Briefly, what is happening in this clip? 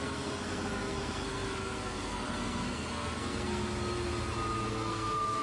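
Beko WMB71643 PTSI washing machine spinning its drum, its ProSmart Inverter motor whining over a steady rush of the turning drum. The whine drifts slowly down in pitch as the spin speed eases.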